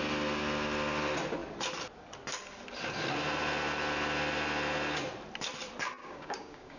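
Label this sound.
sewing machine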